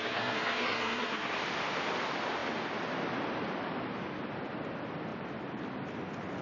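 Red Arrows' BAE Hawk jets flying past in formation: a loud, steady rushing roar that eases off slightly near the end.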